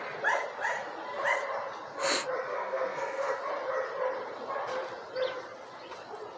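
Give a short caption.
A dog barking repeatedly in short, high yips, in runs of several with pauses between.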